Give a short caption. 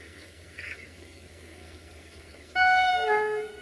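Horn of a CFR class 65 diesel locomotive (Electroputere LDE2100 rebuilt with a General Motors engine), heard from a distance.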